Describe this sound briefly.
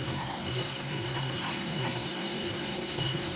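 Greenworks pressure washer running steadily, a constant motor-and-pump whine over the hiss of the water jet spraying the pickup's wheel and body.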